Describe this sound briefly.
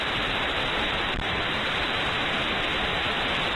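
Loud, steady hiss from a car dashcam's audio.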